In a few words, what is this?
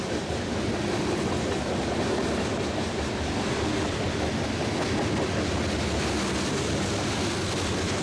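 freight train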